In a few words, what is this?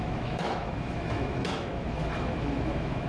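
chess pieces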